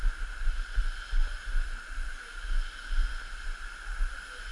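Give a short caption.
Dull, irregular low thumps of footsteps on a suspension footbridge's walkway, carried through to a body-worn camera, over a steady hiss.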